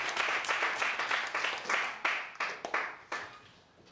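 Audience applauding, thinning to a few separate claps about two to three seconds in and dying away.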